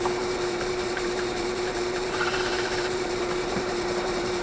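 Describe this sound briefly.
Drill press motor running with a steady hum while a bit dresses the old rubber shaft seal seat of a sump pump housing.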